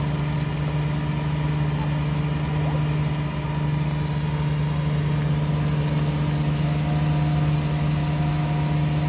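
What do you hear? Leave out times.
Renault 4's small four-cylinder engine running at a steady raised speed.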